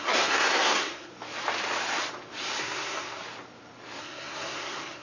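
A light jacket's fabric rustling as its elastic hem is forcefully lifted to clear it for a pistol draw. The loudest swish comes about a second in, followed by a few softer rustles as the wearer moves.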